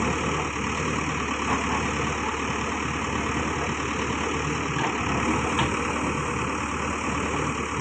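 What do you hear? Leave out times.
JCB 3DX backhoe loader's diesel engine running steadily under load as the backhoe arm digs and moves broken brick rubble.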